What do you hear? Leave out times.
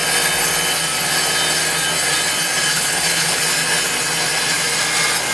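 Table saw driven by a 5-1/2 in circular saw motor switching on abruptly and running loud while its blade crosscuts a piece of plywood fed with the miter gauge.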